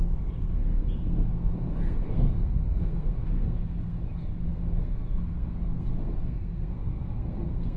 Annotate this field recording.
from Fugang Station to Yangmei Station, Sony PCM D50+ Soundman OKM II